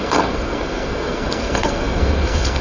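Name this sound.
camping gear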